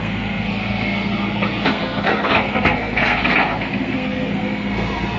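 Volvo crawler excavator's diesel engine running steadily, cutting in abruptly just after the start, with a string of sharp knocks and clatter between about one and a half and three and a half seconds in.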